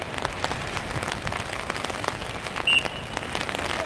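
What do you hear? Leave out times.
Rain falling, heard as a steady hiss dotted with many small drop ticks.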